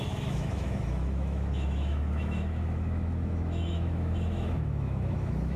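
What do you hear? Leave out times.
Motor scooter engine pulling away and running at road speed, with wind on the microphone.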